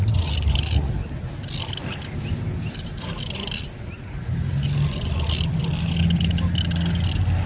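Wind rumbling on the microphone outdoors, with a few short bursts of hissing rustle.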